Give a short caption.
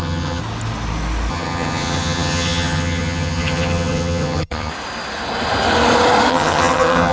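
A string of sports car engines heard in short cuts as the cars drive past on a road, revving and accelerating.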